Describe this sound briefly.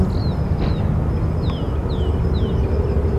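Low, steady rumble of a distant Amtrak passenger train as its last cars pass along the shore and move off.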